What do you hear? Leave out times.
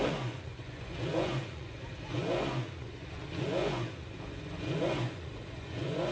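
Racing motorcycle engine revved in a steady run of throttle blips.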